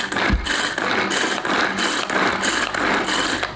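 Pull-cord plastic hand chopper with three stainless steel blades, worked with quick repeated pulls of the cord. Each pull spins the blades inside the plastic bowl as they chop eggplant, a couple of strokes a second.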